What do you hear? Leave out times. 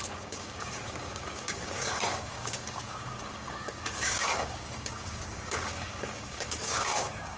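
Flat metal spatula scraping and stirring chicken pieces in a kadhai, with irregular sharp scrapes against the pan over the steady sizzle of the frying curry.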